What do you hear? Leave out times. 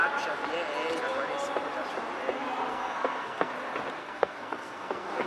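Boxing gloves landing punches, a string of sharp slaps and thuds, under shouting from the corners and spectators.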